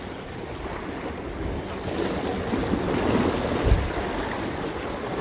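Sea waves washing against the rocks, with wind rumbling on the microphone and a short low thump about four seconds in.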